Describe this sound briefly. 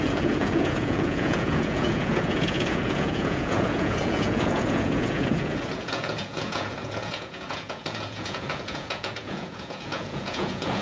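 Heavy crushing machine running: a loud, steady rumble packed with crunching, rattling clicks.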